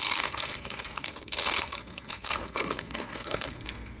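Foil wrapper of a Pokémon trading-card booster pack crinkling as it is torn and peeled open by hand, in several short irregular bursts that die away near the end.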